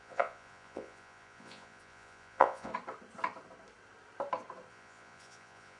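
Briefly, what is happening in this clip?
Wooden chess pieces knocking and clacking on a wooden chessboard as they are moved: a dozen or so sharp clicks at irregular intervals, some single and some in quick clusters.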